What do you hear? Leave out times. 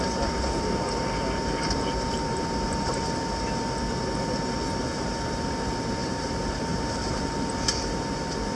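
Airbus A321neo cabin noise while taxiing on engine idle: a steady deep rumble with a thin, steady whine at one pitch and a few faint clicks.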